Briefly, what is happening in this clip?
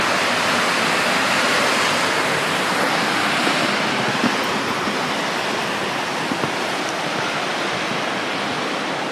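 Steady rush of water from a mountain waterfall or stream.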